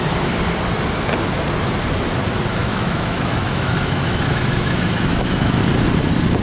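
Steady road traffic noise, with cars and a motor scooter driving past close by.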